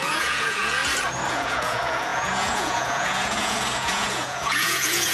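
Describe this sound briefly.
Nissan 350Z drift car with a forged, turbocharged Toyota 1JZ straight-six, drifting: the engine revs up and down in repeated sweeps over continuous tyre squeal.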